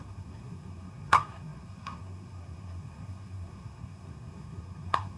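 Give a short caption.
A handful of short, light clicks and taps of a plastic spoon against clear bowls as cotton balls are scooped from one bowl to the other.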